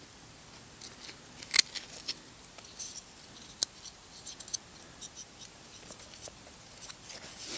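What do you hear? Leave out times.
Knife blade carving wood by hand.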